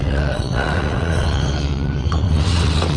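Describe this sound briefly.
A person slurping jjajang ramen noodles off a fork, with wet mouth sounds and breaths through the nose.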